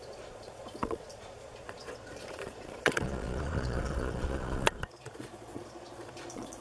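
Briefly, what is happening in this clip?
Aquarium water dripping and trickling with irregular small splashes over a steady low hum from the tank's filter or pump.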